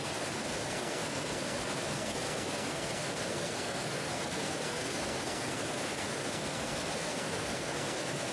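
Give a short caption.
Waterfall: falling water making a loud, steady, unbroken rush.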